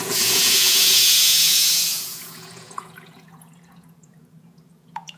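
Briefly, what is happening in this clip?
A Crane restroom fixture flushing.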